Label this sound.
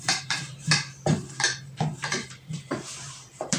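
rolling pin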